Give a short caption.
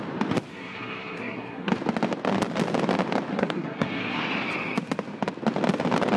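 Fireworks display (castillo de fuegos artificiales): a continuous barrage of rockets bursting.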